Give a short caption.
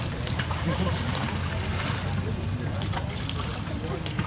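Steady low wind rumble on the microphone, with faint distant voices now and then and a few soft clicks.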